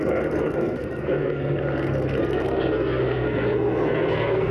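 A B-17 Flying Fortress's four Wright Cyclone radial piston engines droning steadily as the bomber flies past, a steady low engine tone coming through about a second in.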